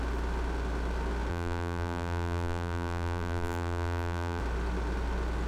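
A steady low hum with a faint even hiss underneath, unchanging throughout: background room or equipment noise.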